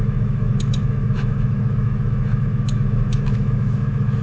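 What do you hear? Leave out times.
Keys clicking on a computer keyboard in irregular short runs as text is typed in, over a steady low machine hum.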